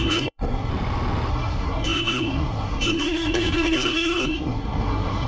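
Vehicle horn honking over the steady rumble of a motorcycle ridden through traffic: a short toot, another short toot about two seconds in, then a longer blast of about a second and a half. The sound drops out for an instant just after the first toot.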